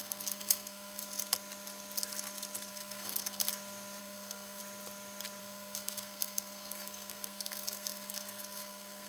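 Small plastic clicks and taps of a ribbon cable connector being worked into its socket on a TV's main circuit board, with the cables rustling as they are handled. A steady low hum runs underneath.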